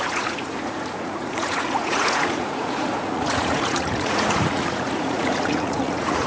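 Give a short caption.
Small waves lapping at the shoreline.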